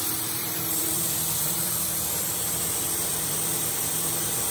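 Large electric shop air compressor running steadily: a constant motor hum with a hiss over it.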